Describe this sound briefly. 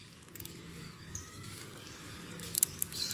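Pandan leaves rustling and snapping as they are pulled by hand from a potted plant.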